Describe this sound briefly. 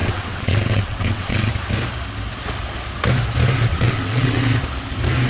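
ATV (quad bike) engines running and revving unevenly as the machines drive through a shallow rocky stream, with water splashing at the wheels and a few knocks.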